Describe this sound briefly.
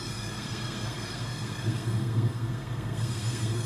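A train running: a low steady rumble with thin high-pitched wheel-squeal tones above it.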